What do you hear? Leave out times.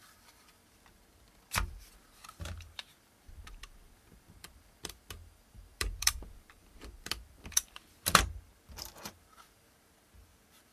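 Hands working the plastic shell of a Black & Decker Gyro cordless screwdriver and a small utility knife cutting through its label sticker: irregular clicks, taps and light knocks of plastic and metal.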